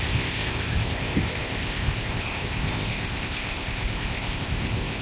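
Steady background hiss over a low rumble, even throughout with no distinct events.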